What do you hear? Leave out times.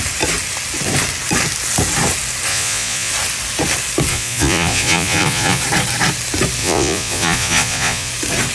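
Spinach and eggs sizzling in a nonstick frying pan while a slotted plastic spatula stirs and scrapes them around, with frequent light scrapes and taps against the pan.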